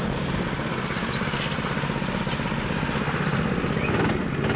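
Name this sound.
go-kart engine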